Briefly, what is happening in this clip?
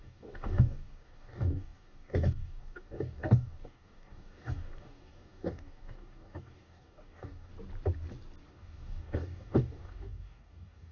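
Oars working a boat rowed Venetian style (voga veneta).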